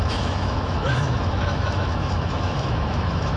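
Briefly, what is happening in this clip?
Steady road and engine noise inside a moving car's cabin, a low rumble with an even hiss over it.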